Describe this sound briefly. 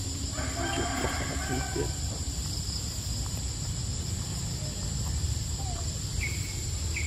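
Forest ambience with a steady, high insect drone.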